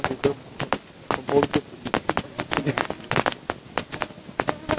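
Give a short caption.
Wood campfire crackling.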